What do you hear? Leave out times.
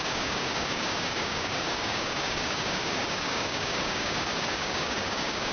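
Steady, even hiss with nothing else on it: the self-noise of a small onboard camera's microphone, the camera lying with its lens buried in the ground.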